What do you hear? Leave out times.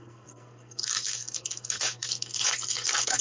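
A foil trading-card pack wrapper being torn open and crinkled by hand.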